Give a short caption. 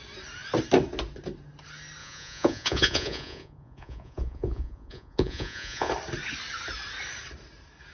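Losi Micro-B micro RC buggy's small electric motor and drivetrain whining in bursts as the throttle is applied and let off, with sharp knocks as the car hits the wooden deck, ramps or railing.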